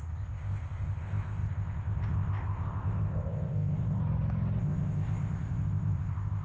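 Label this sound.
rumble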